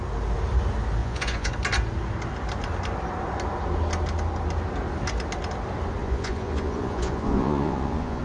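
Scattered light metal clicks and rattles as valve-train parts on an 18 hp Kohler mower engine are wiggled and turned by hand, one of them with a lot of play. A steady low hum runs underneath, and a brief low tonal sound comes in about seven and a half seconds in.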